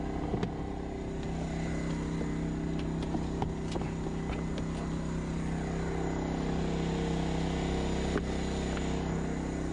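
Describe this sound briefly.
A motor runs with a steady hum all through.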